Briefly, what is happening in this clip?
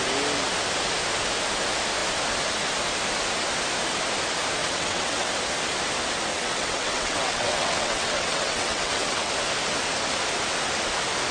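Flash-flood water rushing over flooded fields: a loud, steady, unbroken rush of water.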